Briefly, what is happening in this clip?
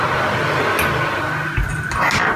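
A wire-mesh basket of glassware slid onto a shelf of a laboratory drying oven with a scraping rattle.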